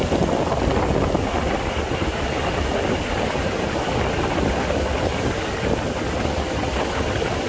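Motor cruiser underway: its engine drones steadily, mixed with wind noise on the microphone.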